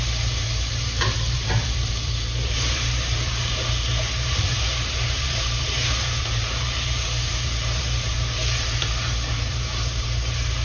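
Tomatoes, green chillies and shallots sizzling in hot oil in a clay pot while a wooden spoon stirs them. The sizzle swells every few seconds as the spoon turns the food, with a couple of light spoon knocks on the pot about one and a half seconds in.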